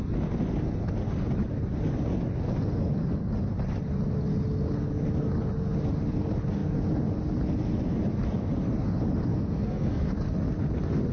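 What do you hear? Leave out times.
Heavy wind rush on a helmet-mounted microphone from a motorcycle at highway speed, with the bike's engine running steadily underneath.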